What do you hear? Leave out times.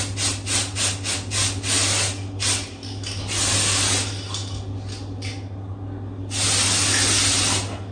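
Aerosol spray paint can spraying.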